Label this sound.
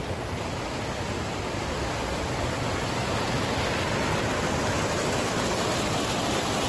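creek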